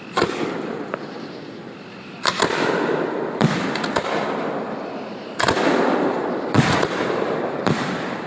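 Aerial fireworks shells bursting overhead: about ten sharp bangs, several in quick pairs, each trailing off into a rolling rumble.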